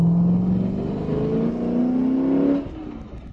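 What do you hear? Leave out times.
LS1 V8 on an individual-throttle-body intake, accelerating in gear, heard from inside the car's cabin.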